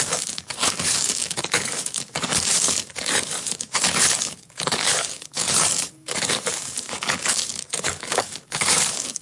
Footsteps Walking On Gravel Stones Very Slow Pace
Asphalt, Beach, Boots, Clothing, Concrete, Fabric, Fast, Footsteps, Gravel, Loose, Man, Outdoors, Path, Pavement, Road, Rock, Running, Sand, Shoes, slow-pace, slow-speed, Sneakers, Snow, Staggering, Stone, Stones, Trainers, Trousers, Walking, Woman